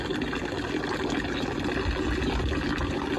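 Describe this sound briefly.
Water pouring and splashing steadily into a small basin.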